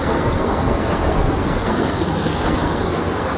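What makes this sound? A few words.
ocean waves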